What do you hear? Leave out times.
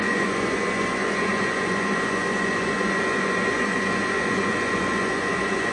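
Electric stand mixer running steadily at constant speed, beating butter-based red velvet cake batter, with a steady motor whine.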